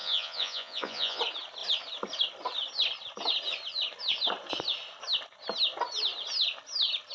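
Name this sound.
chicks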